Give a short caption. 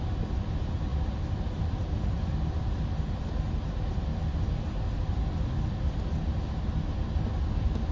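A screw being driven into a small drone frame's top plate by hand.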